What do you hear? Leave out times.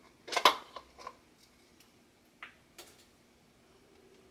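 Scattered clicks, clinks and small knocks of plastic housing parts and metal gears being handled and pried apart while a Sea-Doo sea scooter's corroded, seized motor gearbox is opened.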